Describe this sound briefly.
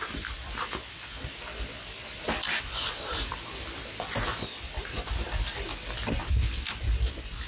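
Close-up eating sounds of a man chewing rice and smoked pork with his mouth: irregular wet smacks and clicks of lips and tongue.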